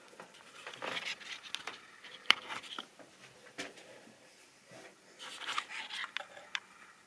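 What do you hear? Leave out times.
Model train running on the layout's track.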